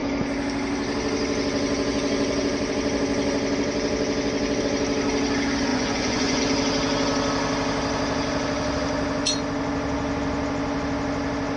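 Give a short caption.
A machine or engine runs steadily with an even, unchanging hum.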